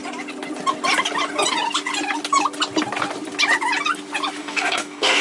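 Kitchen sounds during a meal: a steady low hum runs throughout, with frequent light clicks and clinks of dishes and utensils and short squeaky sounds scattered over it.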